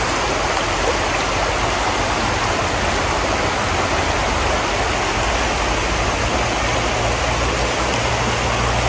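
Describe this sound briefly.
River water running over riffles: a steady, even rushing.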